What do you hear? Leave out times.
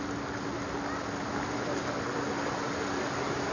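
Water jets of an illuminated fountain spraying and splashing, a steady rushing that grows slightly louder as the jets rise higher, with a steady low hum underneath.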